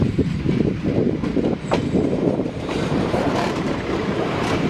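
ČD class 810 diesel railcar and its trailer car passing close by at speed, a steady, dense rumble of engine and running gear, with a few sharp wheel clicks over rail joints in the second half.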